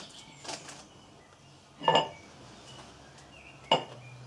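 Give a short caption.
Scattered sharp metallic clinks of steel flywheel bolts knocking against the flywheel as they are handled and started by hand.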